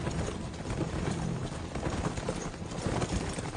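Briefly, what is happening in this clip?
A troop of horses galloping together on a dirt road.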